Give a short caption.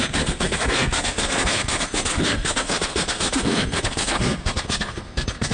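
Vocal mimicry of a train pulling out of a platform, done with the mouth.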